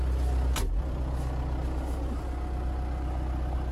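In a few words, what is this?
tractor engine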